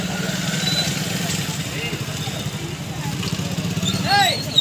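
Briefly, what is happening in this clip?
A steady low rumble from the scene of a burning lorry.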